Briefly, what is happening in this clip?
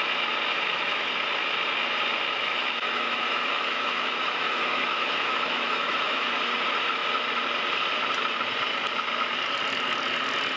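Metal lathe running at slow speed on a thread-cutting pass along a long steel screw, a steady mechanical running noise of its drive with faint steady whining tones.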